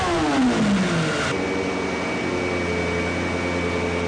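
Kawasaki ZX-6R 636 inline-four comes off full throttle at the top of a dyno power run after an ECU remap. The revs fall steeply for about a second and a half, then the engine runs steadily at low revs with a steady high whine.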